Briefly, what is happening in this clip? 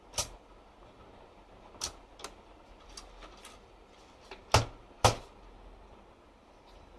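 Olympia Traveller De Luxe manual portable typewriter being typed on, its type bars striking the platen.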